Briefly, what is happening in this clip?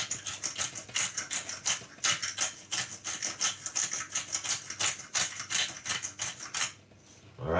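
Hand pepper mill grinding black pepper.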